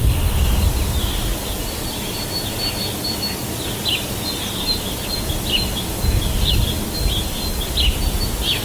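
Outdoor rural ambience with birdsong: a bird repeats a short falling chirp every second or so from about four seconds in, over a faint high steady trill. Under the birds is a low rumble, strongest at the start.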